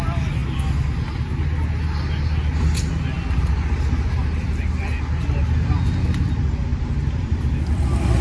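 Low, steady rumble of car engines idling, growing a little louder near the end, with faint voices in the background.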